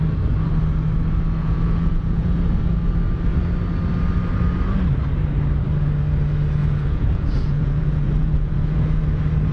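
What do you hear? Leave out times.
Kawasaki Z900's inline-four engine pulling away and accelerating through the gears.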